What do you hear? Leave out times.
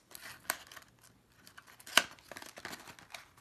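Tape seal being torn from a small cardboard box.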